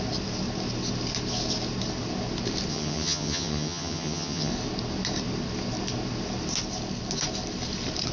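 Gloved hands handling a plastic paint cup and paint containers: faint crinkling and rubbing with a few sharp plastic clicks, the two loudest about six and a half seconds in, over a steady low hum.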